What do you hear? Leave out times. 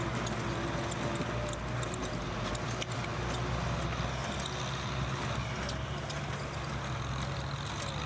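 Kubota M6040SU tractor's diesel engine running steadily under load as its rear rotary tiller churns dry soil, with scattered small clicks and rattles over the engine.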